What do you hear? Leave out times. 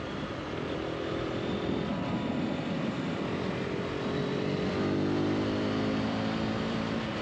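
Zontes G155 Scrambler's single-cylinder engine under way, its note rising and falling as the rider rolls the throttle on and off through the bends, over a steady rush of wind noise.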